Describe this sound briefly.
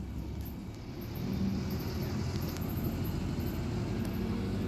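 Cabin noise inside a PAZ 320414 bus on the move.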